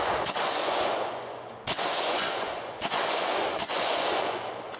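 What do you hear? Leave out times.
Handgun fired in a long string during a practical shooting stage.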